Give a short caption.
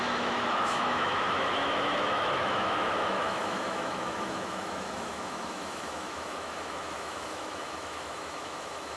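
SCT diesel-electric locomotive CSR003, running light engine, passes close by with its engine running.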